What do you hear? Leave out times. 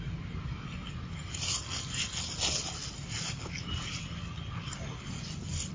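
A monkey biting and gnawing kernels off a cob of corn.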